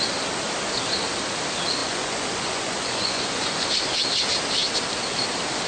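Steady background hiss with faint, short, high chirps of small birds scattered through, and a quick cluster of sharper clicks and chirps about three and a half seconds in.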